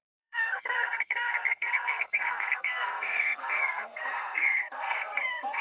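White-breasted waterhen territorial calls: a dense, rapid, overlapping run of calls with no pause except a brief cut-out just after the start.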